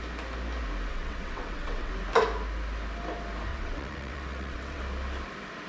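A few light clicks and knocks of a siphon hose being worked in the open filler of a Ducati Panigale V4S fuel tank while draining it, the loudest about two seconds in, over a steady low hum that stops near the end.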